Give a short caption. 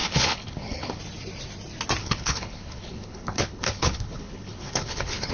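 Kitchen knife chopping raw rabbit into pieces on a plastic cutting board: irregular sharp knocks of the blade striking the board, with quieter handling of the meat between them.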